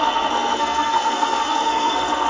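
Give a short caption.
Small lathe motor running steadily, spinning a ring on a mandrel, with a steady whine while a thin sanding strip is held against the ring.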